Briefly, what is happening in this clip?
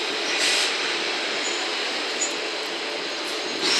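Steady rail noise of an EF66 electric locomotive moving slowly through the yard.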